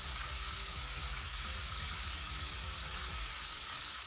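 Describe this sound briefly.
Flour-crumbed chicken breast pieces deep-frying in hot oil: a steady, loud sizzle.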